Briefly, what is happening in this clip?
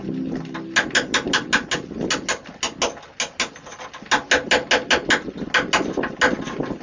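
Hammer blows on a cold chisel chipping out a groove in a brick wall for electrical wiring.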